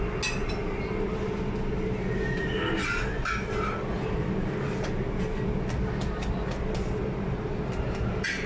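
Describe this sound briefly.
A few scattered metal clinks and scrapes of a spatula and tongs against a domed saj griddle as a folded flatbread is turned on it, over a steady low hum of kitchen equipment.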